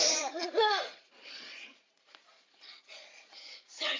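A child laughing: a loud burst of laughter lasting about a second, then fainter, shorter bursts.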